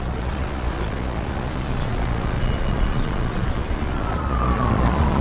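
Town street traffic noise with a steady low rumble, and a siren wail falling in pitch over the last couple of seconds.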